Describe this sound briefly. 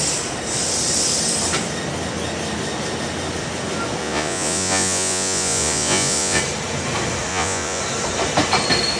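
Kintetsu commuter train heard from inside the car as it pulls into a station, wheels squealing and clicking over rail joints.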